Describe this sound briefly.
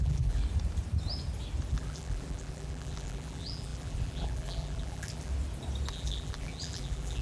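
A wet puppy being washed by hand on a concrete floor.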